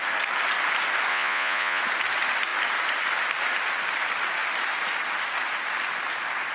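Large audience applauding, a dense, steady clapping that eases slightly near the end.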